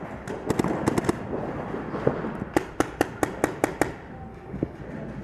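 Paintball markers firing: a few quick shots about half a second in, then a rapid string of about eight shots, roughly five a second, starting about two and a half seconds in.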